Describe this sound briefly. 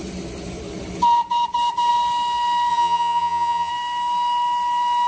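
Steam whistle of Darjeeling Himalayan Railway B-class locomotive 782 'Mountaineer': a few quick toots.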